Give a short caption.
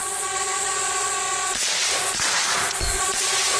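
Suppressed gunshots from a 10.5-inch AR-15 pistol fitted with a Griffin Armament Recce 7 suppressor, firing Wolf steel-case .223 ammunition. Two single shots come first.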